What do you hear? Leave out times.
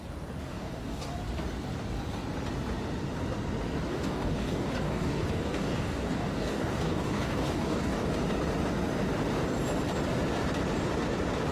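New York City subway train pulling away on the far track of an elevated station.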